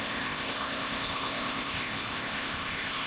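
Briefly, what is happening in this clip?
A sawmill's saw runs with a steady machine hum and makes two cutting passes through a teak log.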